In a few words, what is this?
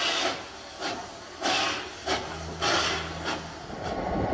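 locomotive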